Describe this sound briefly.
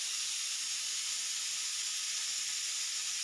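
Aluminium pressure cooker venting steam.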